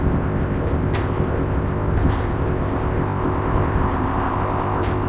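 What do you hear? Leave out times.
City street traffic: cars and buses running and passing.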